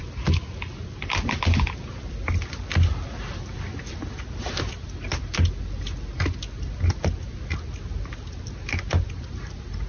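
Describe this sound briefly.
Pomeranian chewing a raw pork backbone: irregular sharp cracks and clicks of teeth on bone.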